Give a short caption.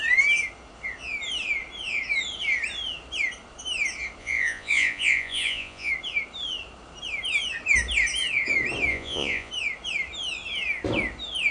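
A picharro (saltator) singing: a fast, unbroken stream of high, quick downslurred chirps.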